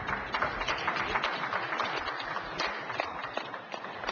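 Spectators applauding: many hands clapping in a dense, steady patter that starts abruptly.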